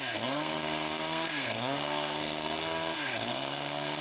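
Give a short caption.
Chainsaw cutting into a very large log.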